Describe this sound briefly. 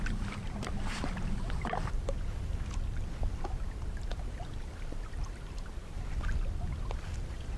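Wind rumbling on the microphone, with scattered light clicks and knocks from sticks of firewood being handled.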